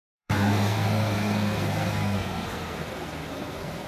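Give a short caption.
A 4x4 SUV's engine running steadily as it pulls through deep mud.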